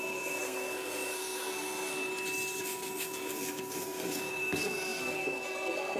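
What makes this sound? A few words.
vacuum cleaner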